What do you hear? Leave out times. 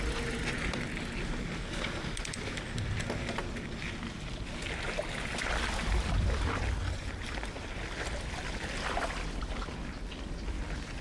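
Mountain bike ridden over a dirt trail and through a shallow rocky creek: tyres crunching and splashing through water, with sharp clicks and rattles from the bike over bumps, under a low wind rumble.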